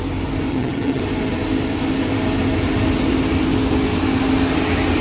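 Diesel truck driving, heard from inside the cab: a steady engine drone with a held low tone, mixed with road and wind noise.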